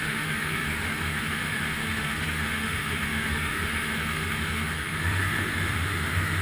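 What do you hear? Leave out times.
Ski-Doo snowmobile engine running steadily at cruising speed on a groomed trail, heard from on board.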